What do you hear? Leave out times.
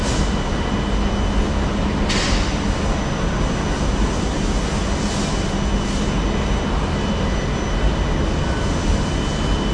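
Singapore MRT train running at speed: a steady low rumble of wheels on track with a thin steady whine above it and a few faint clicks.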